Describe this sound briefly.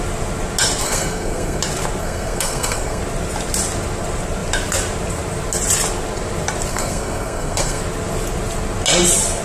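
A metal spoon and a wooden spatula tossing dressed cucumber salad in a stainless steel mixing bowl.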